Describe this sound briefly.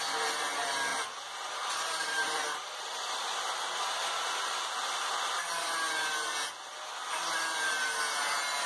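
Angle grinder cutting through the steel body of a worn-out diamond saw blade, about an eighth inch thick. The grinding runs loud and continuous.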